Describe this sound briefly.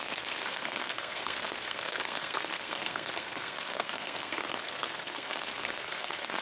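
Twigs burning in a small folding metal wood stove: a steady hiss with many sharp crackles and pops as the freshly lit fire takes hold.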